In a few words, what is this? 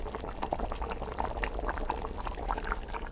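boiling water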